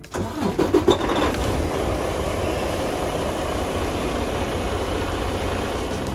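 Semi-truck diesel engine started: the starter cranks briefly about half a second in, the engine catches and settles into a steady idle.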